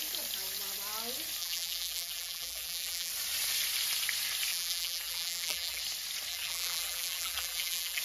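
Koi (climbing perch) fish shallow-frying in hot oil in a kadai: a steady sizzle with scattered fine crackles.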